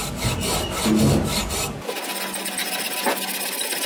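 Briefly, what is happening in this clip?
Hacksaw cutting through the small metal cog on a NEMA 17 stepper motor's shaft, the blade rasping back and forth in repeated strokes.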